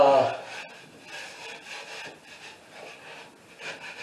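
Drywall knife scraping a partly dried coat of joint compound along a ceiling corner joint, in faint irregular strokes. The compound is still soft enough to scrape rough edges and ridges off without sandpaper.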